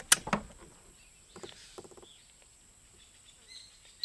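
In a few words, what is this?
rifle handling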